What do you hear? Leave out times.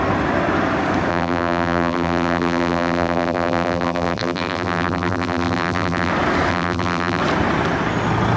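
Jet engine noise from an Airbus A380's four engines at takeoff power, heard from behind as it rolls away down the runway.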